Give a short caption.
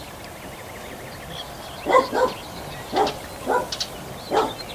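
A dog barking.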